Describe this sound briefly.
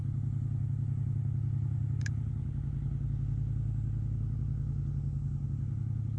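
A motor running steadily with a low, even hum.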